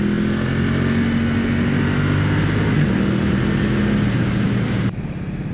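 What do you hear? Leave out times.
Triumph Street Twin's 900 cc parallel-twin engine running at road speed under the rider.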